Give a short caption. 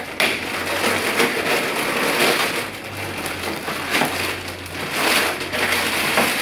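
Clear plastic bag crinkling and rustling as it is pulled off a floorstanding speaker, with a few knocks from handling the speaker and its polystyrene packing.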